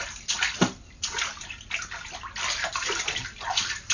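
Bathwater splashing and sloshing as a toddler's hands swish and slap wet clothes around in a bathtub, in irregular splashes several times a second.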